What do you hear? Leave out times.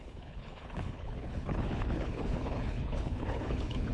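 A mountain bike descending a rough dirt singletrack: tyres rolling over dirt and loose stones, with the bike rattling over bumps, wind on the microphone and a steady low buzz underneath.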